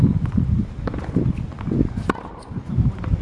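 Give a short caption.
Tennis rally on a hard court.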